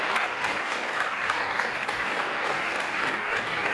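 A group of people applauding: many hands clapping at once in a dense, steady patter that fades a little near the end.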